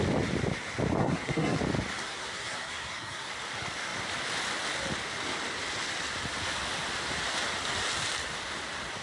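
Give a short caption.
Small sea waves washing and breaking over shoreline rocks, with wind buffeting the microphone.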